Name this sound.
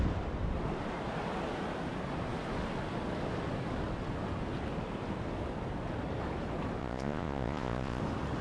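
ocean waves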